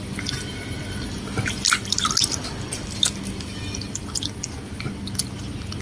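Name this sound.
water splashing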